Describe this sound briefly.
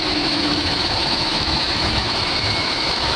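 Lionel O-gauge toy trains running on three-rail tinplate track: a steady whirring rattle of motors and wheels.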